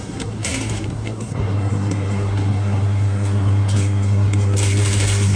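Wire shopping cart being pushed across a supermarket floor, its wheels rolling and the basket rattling, with short crackles. A steady low hum runs underneath and grows louder about one and a half seconds in.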